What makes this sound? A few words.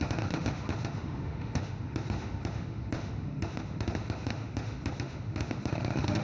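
fireworks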